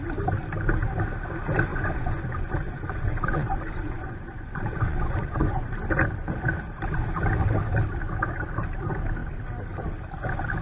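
Water lapping and splashing against a kayak's hull as it is paddled along, with the dip and wash of the paddle.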